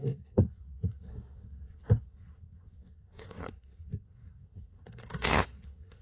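Tarot cards being handled and shuffled: a few light knocks and two short swishes of the deck, the louder one near the end.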